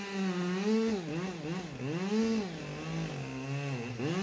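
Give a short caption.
Husqvarna two-stroke chainsaw bucking maple logs.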